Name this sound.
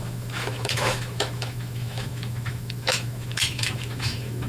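box cutter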